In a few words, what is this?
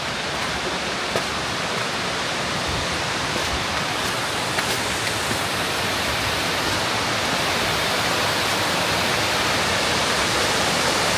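water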